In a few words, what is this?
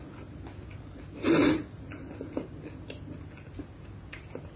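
chip eating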